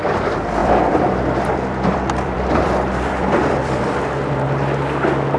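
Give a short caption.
Outboard motor on a fishing boat running steadily under way: a low engine hum under a steady rushing noise.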